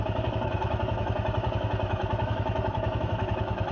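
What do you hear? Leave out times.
Royal Enfield Scram 411's air-cooled single-cylinder engine as the bike slows.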